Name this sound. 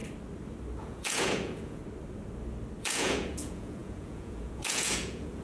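airsoft rifle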